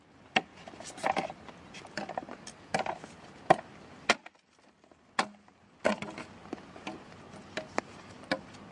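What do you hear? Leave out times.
Hatchet chopping and splitting a bamboo pole on a wooden stump: many sharp, irregular knocks and cracks, with short pauses between runs of strokes.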